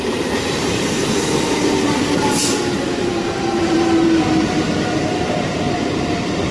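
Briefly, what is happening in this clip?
Three-phase EMU local train passing: wheels running on the track grow louder as it comes in, and the motor whine of its coaches sounds as several tones that slowly fall in pitch.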